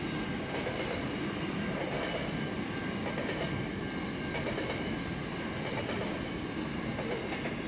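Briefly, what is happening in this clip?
Container wagons of a long freight train rolling past close by: a steady rumble of steel wheels on rail with a regular clickety-clack, and a thin steady whine above it.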